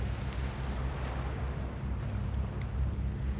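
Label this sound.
waves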